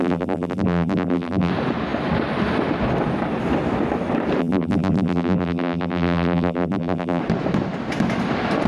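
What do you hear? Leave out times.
Aerial fireworks display: a continuous barrage of shells bursting, with many bangs and crackles overlapping in quick succession and no break.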